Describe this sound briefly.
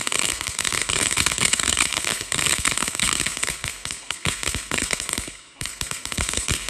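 Ground fountain firework spraying sparks with a continuous hiss and rapid, dense crackling.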